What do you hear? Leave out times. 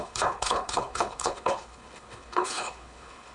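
Chef's knife cutting a carrot into thin matchsticks on a wooden cutting board.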